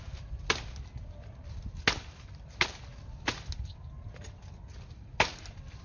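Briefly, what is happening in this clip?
Machete chopping through tall grass and reed stems.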